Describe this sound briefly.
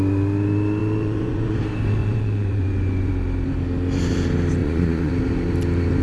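Kawasaki Z900's inline-four engine through an Akrapovic exhaust, heard from the rider's seat while riding at low speed.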